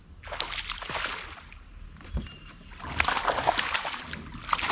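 A hooked bass thrashing and splashing at the water's surface in two bursts, the first about half a second in and a longer, louder one from about three seconds in.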